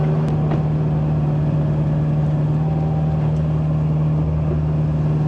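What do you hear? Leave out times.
Kubota mini excavator's diesel engine running steadily, heard from the operator's seat, with a higher whine coming and going as the hydraulics work the bucket through beaver-dam mud and sticks. A few faint knocks of the bucket on debris.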